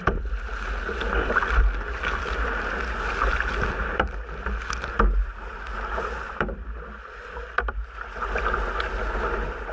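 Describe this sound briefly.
Water rushing and splashing along a sea kayak's hull as it rides small waves, with paddle splashes and spray hitting the deck-mounted camera.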